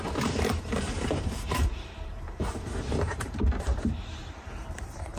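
Scattered light knocks and clicks of handling and movement inside a camper van's living area, with one sharper click just under two seconds in.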